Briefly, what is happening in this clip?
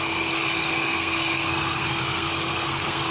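A Milwaukee heat gun runs steadily, its fan blowing hot air to melt frost and ice off a freezer's evaporator coils.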